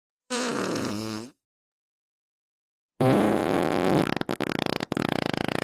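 Two farts. A short pitched one comes about half a second in and lasts about a second. A longer, louder one starts about three seconds in and breaks into a rapid, fluttering sputter toward its end.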